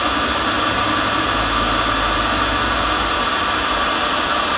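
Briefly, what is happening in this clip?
Electric heat gun running steadily on its first setting, its fan blowing hot air.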